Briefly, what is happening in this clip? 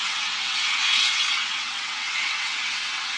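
Standing steam locomotives hissing steadily as steam escapes.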